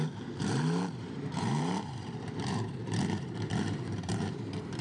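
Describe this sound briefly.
Big-block Ford V8 in a lifted OBS Ford mud truck revving hard in repeated bursts.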